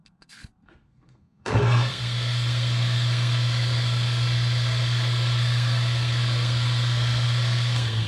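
Grizzly G0833P hybrid table saw switched on about one and a half seconds in: its 230 V motor comes up to speed at once and runs free with a steady hum and whine. Near the end it is switched off, the hum stops, and the whine falls in pitch as the blade coasts down.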